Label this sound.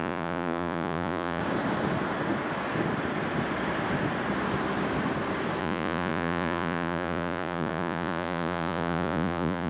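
engine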